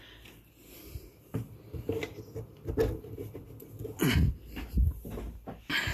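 Hands handling a bench power supply: scattered light knocks and thumps, and one sharp click about two and a half seconds in, with breathing close to the microphone.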